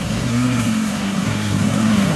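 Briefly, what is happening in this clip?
Modified off-road 4x4 engines revving up and down under load as the vehicles crawl over rocks and rough forest track, the pitch rising and falling with the throttle.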